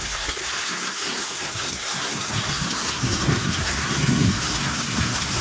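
Heavy rain falling with a steady hiss, and vehicle tyres splashing through standing floodwater on a road. The sound drops away shortly before the end.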